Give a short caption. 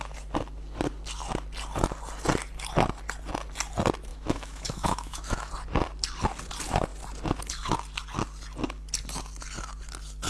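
Crushed ice crunched and chewed close to the microphone.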